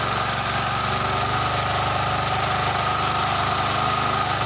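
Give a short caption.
Stationary diesel engine running steadily, driving a 4-inch self-priming centrifugal water pump under test.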